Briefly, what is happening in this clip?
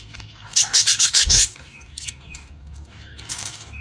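Budgerigars chirping and chattering in short warbling calls.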